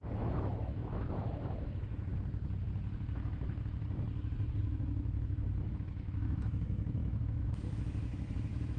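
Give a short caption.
Motorcycle running under way, with heavy wind rumble on the microphone.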